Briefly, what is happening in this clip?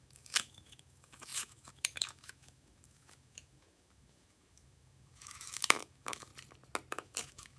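Hard plastic novelty cases being handled and pried open: scattered sharp clicks and snaps.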